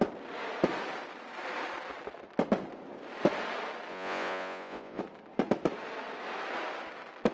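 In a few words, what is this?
fireworks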